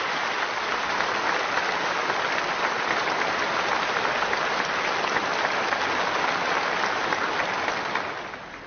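A large audience applauding steadily, the applause dying away about seven and a half seconds in.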